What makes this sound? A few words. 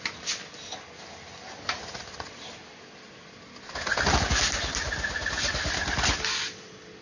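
dove wings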